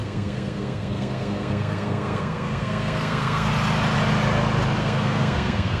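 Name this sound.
small engine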